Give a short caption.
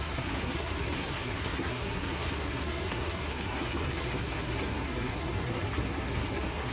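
Motorised paddy thresher running steadily while bundles of rice stalks are fed into its drum.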